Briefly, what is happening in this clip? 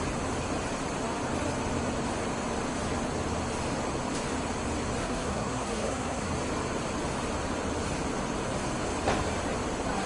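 Slat-type spiral conveyor and its geared drive motor running: a steady mechanical din with a low hum, and two sharp knocks as the rolls travel along.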